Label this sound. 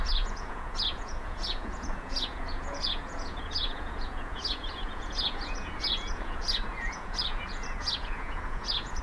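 bird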